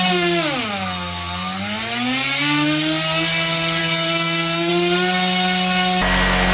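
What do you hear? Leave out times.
Brushless electric motor spinning the stock 10-inch propeller of an E-Flite Opterra at static thrust, its whine rising slowly in pitch as the throttle is opened.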